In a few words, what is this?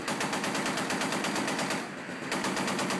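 machine gun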